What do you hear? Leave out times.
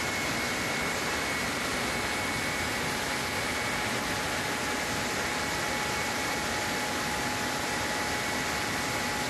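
Rolls-Royce/Snecma Olympus 593, Concorde's turbojet, running steadily on a ground test rig: a loud, even rush of jet noise with a steady high whine.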